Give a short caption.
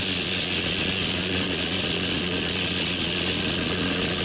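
Minitrike's small engine and pusher propeller running steadily at cruise power in flight, an even drone with a constant pitch. A steady rush of air over the wing-mounted microphone runs under it.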